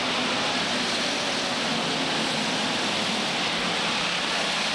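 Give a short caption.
A pack of Pure Stock race cars running at speed together, their engines blending into one steady, dense rush of noise.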